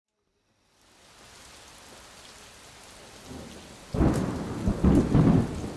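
Rain fading in after a second of silence, then a sudden loud rumble of thunder about four seconds in, rolling on with crackles.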